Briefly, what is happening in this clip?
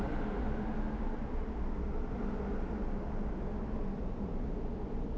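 Wind buffeting the microphone on a cruise ship's open deck, over the low rumble and hum of the ship's machinery.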